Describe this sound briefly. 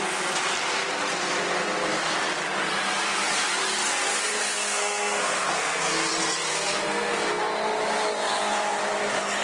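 A pack of mini-truck race engines running hard at racing speed, several at once, their pitches rising and falling as the trucks accelerate and back off through the laps.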